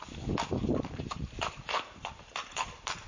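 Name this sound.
horse hooves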